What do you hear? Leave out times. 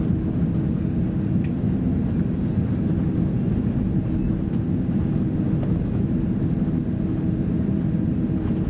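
Cabin noise of a Boeing 767-300 airliner rolling out on the runway after touchdown, ground spoilers up: a steady, loud low rumble from the engines and wheels.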